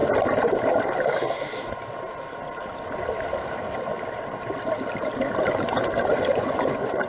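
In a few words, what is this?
scuba regulator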